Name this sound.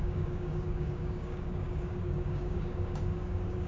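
laundry machinery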